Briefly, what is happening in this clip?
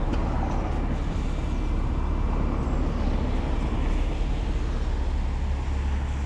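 Steady low rumble of wind on a chest-mounted camera and tyres as a mountain bike is ridden at speed on a road, with motor traffic going by.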